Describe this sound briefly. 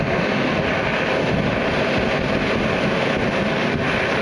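Hot-spring geysers spouting, a steady rush of spraying and splashing water.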